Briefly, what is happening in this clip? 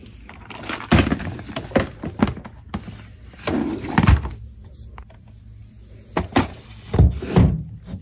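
Plastic storage tubs and a compartment organiser case being handled and set down: a string of irregular hollow knocks and thunks with scuffing handling noise between them.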